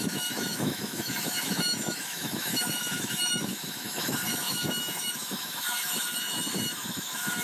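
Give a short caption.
CNC router spindle whining at a steady high pitch while its carving bit cuts into a wooden panel, with an uneven rasping of the cutter through the wood underneath.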